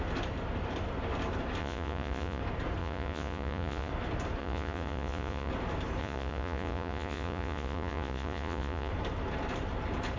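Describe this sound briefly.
Semi-truck diesel engine idling steadily.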